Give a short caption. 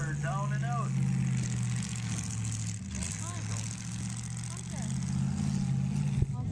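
Demolition derby cars' engines running in a steady low drone.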